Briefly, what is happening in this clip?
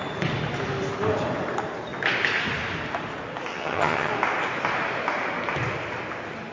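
Table tennis balls being hit at several tables at once: short, high clicks of ball on bat and table in irregular rallies that overlap one another.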